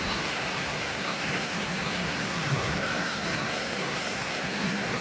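Small artificial waterfall pouring over rockwork into a pool: a steady rush of falling water.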